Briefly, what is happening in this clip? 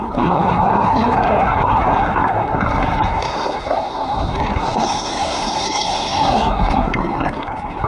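Scuba diver breathing through a regulator underwater.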